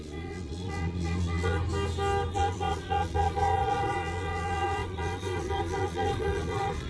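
Car horns honking in celebration from a slow procession of cars, long held blasts from more than one horn overlapping, pulsing in places, over the low running of engines.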